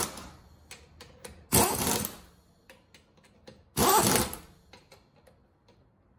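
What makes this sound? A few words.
impact wrench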